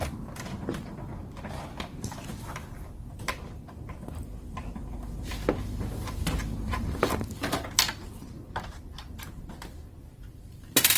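Scattered light clicks and scrapes of a screwdriver working screws in the plastic back casing of an all-in-one PC, with a short loud clatter near the end.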